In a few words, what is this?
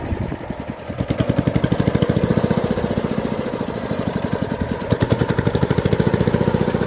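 engine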